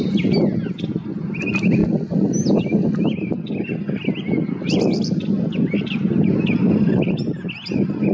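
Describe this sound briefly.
Brown thrasher singing a long run of short, varied phrases of quick chirps and whistled notes, with brief gaps between phrases. A steady low rumbling noise runs underneath.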